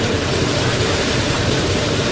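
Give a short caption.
Beef burger patties frying in a pan, giving a steady sizzling hiss.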